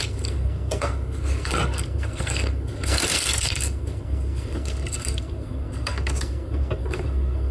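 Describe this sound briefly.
Nespresso capsules dropping into a stainless-steel wire basket: scattered sharp clicks and clinks.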